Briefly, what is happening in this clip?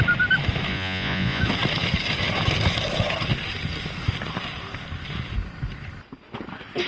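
Wooden reindeer sled pushed over snow: the runners hiss and scrape along the crust while footsteps crunch.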